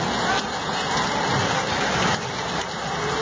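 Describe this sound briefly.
Torrential rain pouring down onto a flooded street, with running floodwater, making a steady, even hiss.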